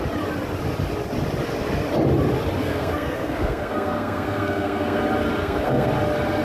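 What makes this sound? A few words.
cargo crane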